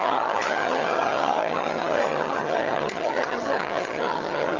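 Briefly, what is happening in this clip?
Many voices chattering at once, a steady babble of overlapping talk.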